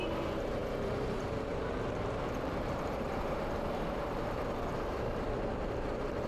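BMW G310 GS single-cylinder motorcycle engine running steadily under way, heard through a dense rush of wind noise on the rider's microphone.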